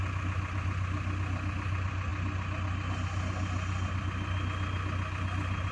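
JCB backhoe loader's diesel engine idling steadily, a low even hum.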